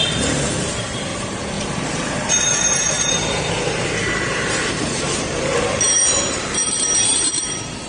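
Busy street noise with a vehicle horn that stops just after the start. Two stretches of high-pitched metallic ringing or squealing come through, one about two seconds in and a longer one from about five and a half to seven and a half seconds in.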